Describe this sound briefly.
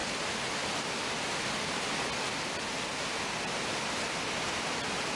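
A river waterfall, whitewater pouring over rocks with a steady, loud rushing.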